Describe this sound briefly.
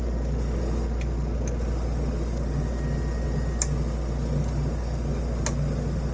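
Scattered small sharp clicks, a few of them louder, from lock picks working the pins of a brass challenge lock cylinder, over a steady low hum.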